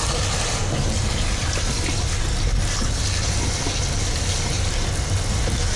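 Kitchen tap running steadily, its stream splashing onto sea moss in a stainless steel colander and into a stainless steel sink while a hand works the seaweed under the water.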